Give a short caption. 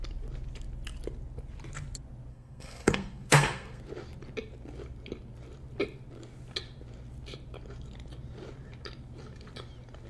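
A person eating: chewing and biting with mouth clicks and occasional crunches.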